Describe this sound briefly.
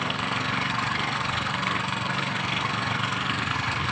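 New Ousen 6.5 hp single-cylinder four-stroke gasoline engine running steadily at a constant speed on its break-in run.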